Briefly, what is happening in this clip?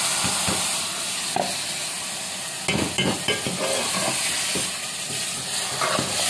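Yogurt-marinated chicken sizzling as it hits hot oil and browned onions in an aluminium pot.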